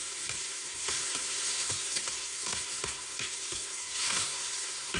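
Chopped onion, carrot, celery and garlic sizzling as they sauté in a stainless steel pot, stirred with a spoon that scrapes and clicks against the pot. A few louder taps come near the end.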